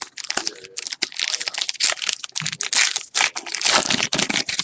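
Foil wrapper of a 2013 Topps Gypsy Queen baseball card pack crinkling and tearing as it is ripped open by hand: a dense run of crackles and rustles.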